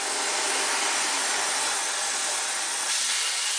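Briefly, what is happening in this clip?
Oxy-acetylene torch with a Harris automatic handle.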